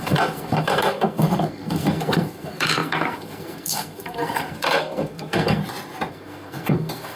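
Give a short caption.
Irregular metallic knocks, clinks and scraping from hands working inside a microwave oven's sheet-metal case to free the transformer.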